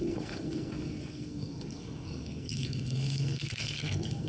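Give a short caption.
A wet plastic bag crinkling and rustling as hands pull it open to get at a toy bus inside.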